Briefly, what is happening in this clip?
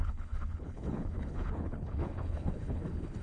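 Wind buffeting a bike-mounted camera's microphone with a constant low rumble, over the rattle of a mountain bike rolling downhill on a rocky dirt trail: tyres crunching over loose stones and the bike clattering in scattered sharp knocks.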